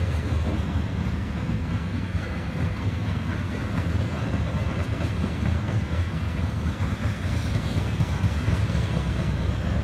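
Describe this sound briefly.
CSX coal train's open hopper cars rolling past at close range: a steady rumble with the repeated clickety-clack of wheels over the rail joints.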